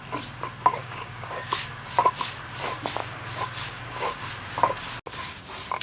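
Stone roller (nora) rubbed back and forth over a flat stone grinding slab (shil), crushing dried red chillies into a wet paste: gritty stone-on-stone scraping with irregular knocks as the roller is rocked and pushed.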